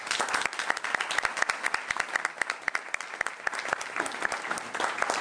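Audience applauding, dense irregular clapping that starts at once and eases off near the end.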